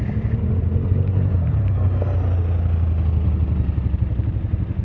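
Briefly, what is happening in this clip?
Honda Rubicon ATV's single-cylinder four-stroke engine running under way.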